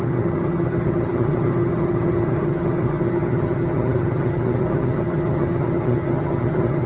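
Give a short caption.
Inside a car cruising at highway speed, a worn wheel bearing drones steadily over the engine and tyre noise. It is a bearing in the late phase of failure, due for replacement.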